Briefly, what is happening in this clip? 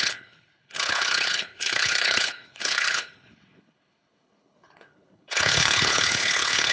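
Cordless impact wrench hammering in repeated bursts on the front hub's axle nut, turning the hub and rotor.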